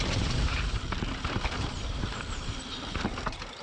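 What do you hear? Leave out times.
Mountain bike ridden fast down a dirt forest trail: wind buffeting the camera's microphone with a heavy rumble, tyres rolling over dirt, and the bike rattling and knocking over bumps.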